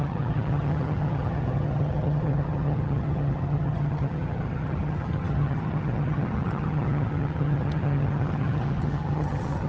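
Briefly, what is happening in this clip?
Steady background noise with a low engine hum, broken by a few sharp clicks and knocks.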